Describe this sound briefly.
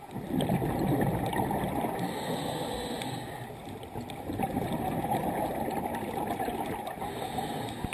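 Scuba breathing underwater.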